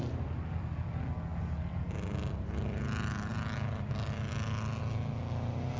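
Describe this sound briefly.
Steady low drone of a generator engine running close by.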